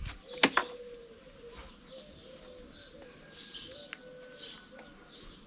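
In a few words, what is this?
bird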